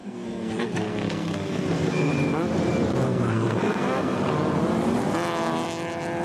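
A race car engine at high revs, its pitch climbing and dropping several times with throttle and gear changes. It fades in at the start and fades out near the end.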